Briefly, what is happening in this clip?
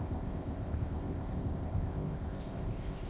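Tropical forest sound.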